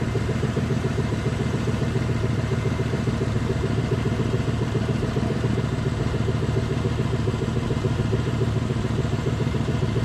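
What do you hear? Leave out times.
Lexus LX470's 4.7-litre V8 idling steadily, heard close up with the hood open.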